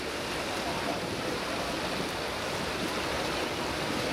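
Steady rushing splash of several swimmers swimming front crawl in a pool.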